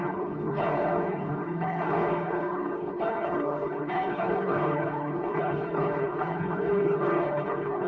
Gembloux, Belgique - Gembloux bells
The Gembloux belfry bells, ringed all together by Emmanuel Delsaute.